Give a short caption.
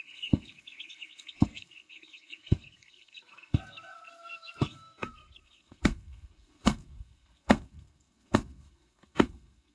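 Birds chirping and chickens clucking.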